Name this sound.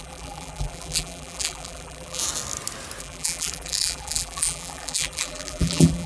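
scissors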